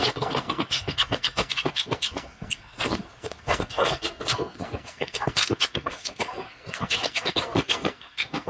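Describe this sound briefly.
Close-miked chewing: wet smacking and crackling of a mouthful of food, in quick clusters of clicks with short pauses between bites.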